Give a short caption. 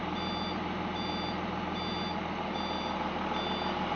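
Flatbed truck reversing, its backup alarm beeping at an even pace over the steady running of its engine.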